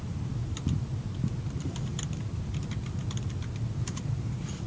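Typing on a computer keyboard: irregular runs of short key clicks as a two-word phrase is typed, over a faint steady low hum.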